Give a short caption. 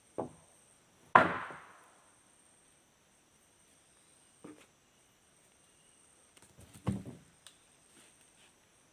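Freshly sawn mapala timber beams and boards being lifted and set down on a stack: a series of separate wooden knocks and thuds.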